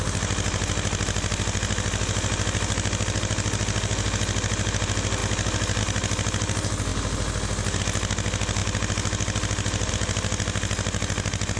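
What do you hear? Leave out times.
Ursus C-330 tractor's two-cylinder diesel engine running steadily with an even, fast beat.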